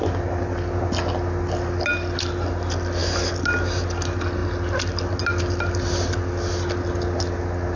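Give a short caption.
Wooden spoon and chopsticks knocking against a ceramic soup bowl, several sharp clinks with a short ringing from the bowl, between sips of broth from the spoon. A steady low hum runs underneath.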